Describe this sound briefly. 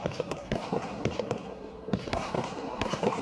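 A 49-shot 0.6-inch consumer fireworks cake ('White Snowflakes') firing shot after shot.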